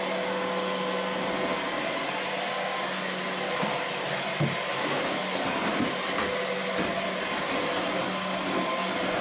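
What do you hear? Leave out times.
Comfyer cordless stick vacuum running steadily, a motor hum and rush of suction air as its floor head is pushed over a hardwood floor, picking up hair and dust.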